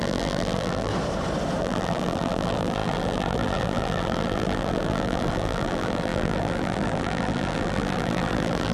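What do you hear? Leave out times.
Rescue helicopter hovering close overhead, its rotor and turbine engine running steadily, with wind rushing over the microphone from the rotor downwash.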